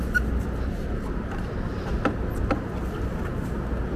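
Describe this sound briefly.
Bicycle rolling along a path: low rumble of wind and tyres on the microphone.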